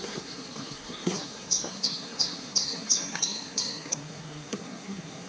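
A songbird calling a quick run of about seven repeated high notes, each dropping in pitch, from about one and a half seconds in. Under it are a few faint footstep crunches on a gravel track.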